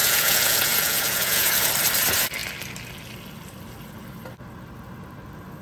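Water poured into a hot saucepan of frying scallions, hissing loudly for about two and a half seconds, then dropping suddenly to a quiet simmer.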